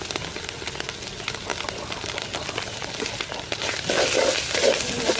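Chopped dried pepper and curry powder sizzling and crackling in hot oil in a metal pot. About three and a half seconds in, a wooden spatula starts stirring the mixture more briskly, scraping the pot in repeated strokes that come through louder.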